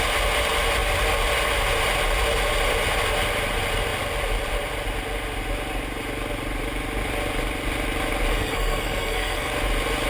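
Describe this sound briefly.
Yamaha Ténéré motorcycle engine running while riding, with wind rushing over the camera.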